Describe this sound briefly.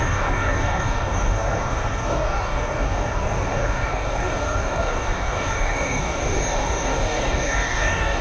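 450-size electric RC helicopter with an EC-135 scale body flying: a steady whine from the motor and rotor, with several tones that drift up and down in pitch as it manoeuvres.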